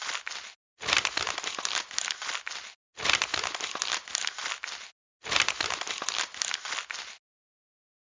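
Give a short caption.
Thin gold sheet crinkling and scraping as it is worked with a hand tool.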